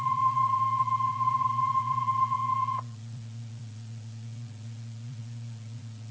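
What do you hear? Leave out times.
NOAA Weather Radio 1050 Hz warning alarm tone, the signal that a warning broadcast follows.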